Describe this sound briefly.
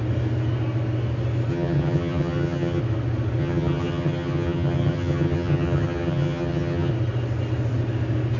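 Steady low hum over constant background noise, with no distinct events.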